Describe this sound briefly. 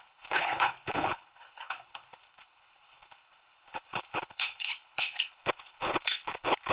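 Hand-stitching thick leather with needles and thread.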